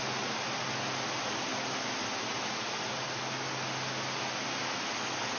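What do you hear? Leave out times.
Twin-turboprop airliner's engines powering up.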